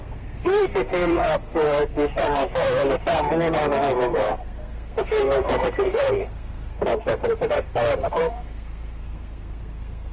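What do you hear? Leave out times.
A loud, distorted voice in repeated bursts with no clear words.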